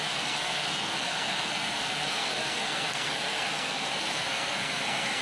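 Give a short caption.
Steady rain falling, a constant even hiss with no let-up.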